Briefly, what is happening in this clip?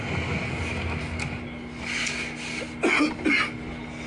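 A man coughing.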